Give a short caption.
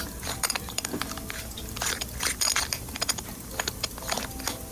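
Light, irregular clicks and small scrapes of fingers handling a pocket watch's polished silverode case and turning its screw-down back.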